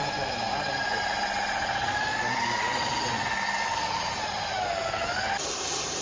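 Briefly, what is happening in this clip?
Pressure washer spraying water onto a car's body.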